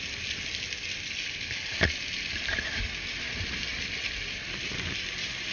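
Steady hiss of outdoor ambience picked up by a walking camera, with one sharp click about two seconds in.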